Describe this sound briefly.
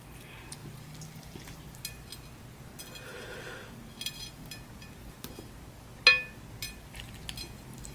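Close-up eating sounds of fingers with long acrylic nails handling saucy beef and bone pieces on a ceramic plate: small wet squishes and scattered light clicks.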